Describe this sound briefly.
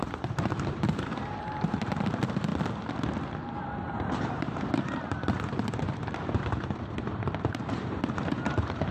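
A large fireworks display bursting continuously: a dense, unbroken stream of bangs and crackling, with crowd voices underneath.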